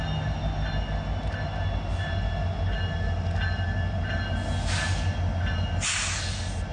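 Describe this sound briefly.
Norfolk Southern SD70M freight locomotive pulling its train past, the diesel engine drone steady underneath.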